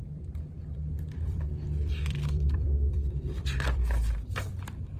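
Pages of a picture book being flipped, several quick papery rustles over a low rumble of the book being handled.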